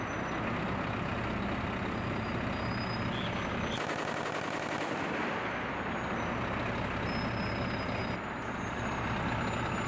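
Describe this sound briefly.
A military truck's diesel engine running close by.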